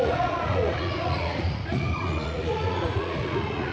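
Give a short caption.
Indoor basketball game: a ball bouncing on a hardwood court and sneakers squeaking, with spectators talking.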